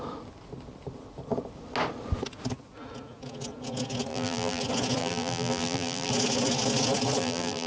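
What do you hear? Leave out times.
Small electric drill with a micro drill bit, about 2.5 mm, boring the key-ring hole through a small wooden key ring.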